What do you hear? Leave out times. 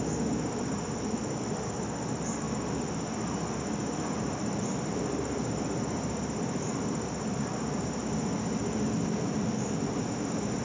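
A steady high-pitched insect chorus from the grass, with faint regular pulses.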